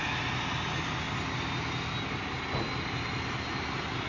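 Semi-truck tractor's diesel engine idling steadily under a loud, even rushing hiss, with a single knock about three seconds in.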